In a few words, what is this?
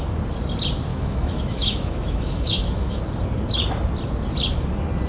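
bird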